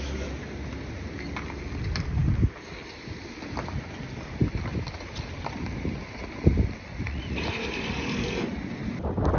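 Typhoon wind gusting across the microphone: a low rumbling rush that swells and drops, with a few sharp knocks, the loudest about two and a half seconds in and again about six and a half seconds in.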